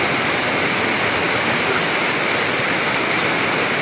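Rain falling steadily, an even hiss that holds without break.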